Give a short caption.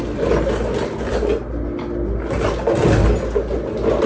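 Makeup items being rummaged through and handled, giving a few short knocks and rattles.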